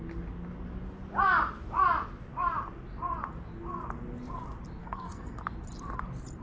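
A crow cawing: a run of about a dozen caws a little over half a second apart, the first two loud and the rest growing fainter.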